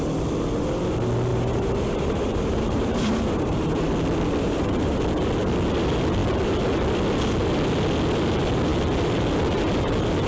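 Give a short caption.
Volkswagen Golf GTI Mk4's 1.8-litre turbocharged four-cylinder engine under hard acceleration, its pitch climbing through the revs, under a loud, steady rush of wind. A thin high whistle rises in and drops out again several times.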